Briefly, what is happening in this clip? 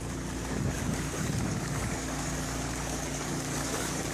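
Wind buffeting the microphone and the wash of choppy water against a moving boat, with irregular gusts or splashes and a steady low hum underneath.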